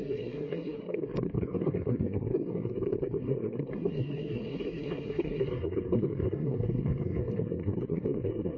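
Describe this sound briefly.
Scuba diver breathing through a regulator underwater.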